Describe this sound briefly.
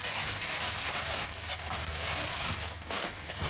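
Plastic trash bags and cardboard snack boxes being rummaged through and moved, a dense rustling and crinkling with small knocks, over a steady low hum.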